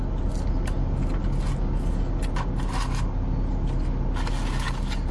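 Rustling of paper fast-food packaging and eating noises. Scattered clicks and crackles build to a longer stretch of rustling about four and a half seconds in, over the steady low hum of a car's idling engine.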